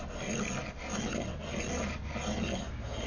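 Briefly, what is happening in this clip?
White cane tip swept back and forth in contact with wooden porch deck boards.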